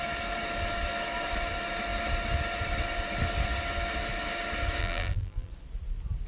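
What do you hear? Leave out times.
Portable radio speaker putting out static hiss with a steady whine while its controls are being worked.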